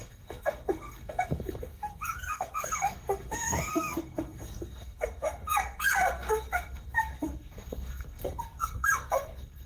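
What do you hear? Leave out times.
A litter of Australian Shepherd puppies whimpering and yipping in clusters of quick, short, high calls, with scattered light clicks.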